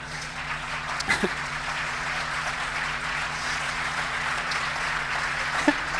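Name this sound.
applause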